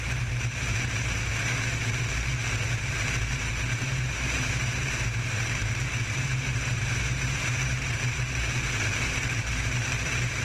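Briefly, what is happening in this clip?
Piper Saratoga's six-cylinder piston engine and propeller running at a steady, unchanging drone as the plane climbs out after takeoff, heard from a camera mounted outside on the airframe.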